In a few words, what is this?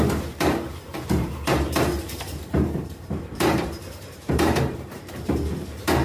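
dog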